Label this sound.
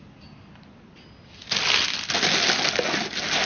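wrapping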